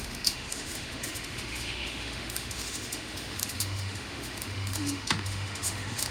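Small sharp clicks and crackles of cooked shrimp shells being peeled apart by hand, scattered irregularly over a faint low hum.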